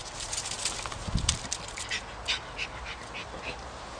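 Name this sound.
dog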